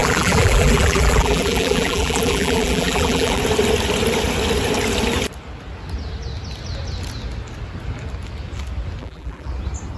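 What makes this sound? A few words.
stream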